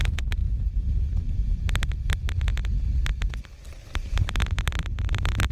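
Wind buffeting a handheld GoPro's microphone on a moving scooter, a dense low rumble broken by many sharp clicks and knocks as the camera is jolted over the bumpy dirt road. The rumble drops away briefly about three and a half seconds in.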